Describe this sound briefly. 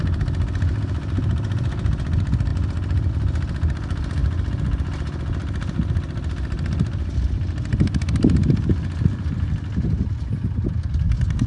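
Engine of a walk-behind tractor converted into a ride-on 4x4 tractor, running steadily under load as it pulls a three-disc plough through dry ground.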